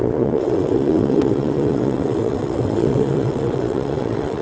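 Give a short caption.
Metro-North EMD GP35-R diesel locomotive approaching while towing a dead M6 railcar set, its engine a steady low rumble.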